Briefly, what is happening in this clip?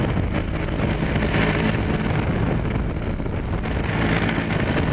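Engine of the vehicle carrying the camera running on the move, with road and wind noise over the microphone.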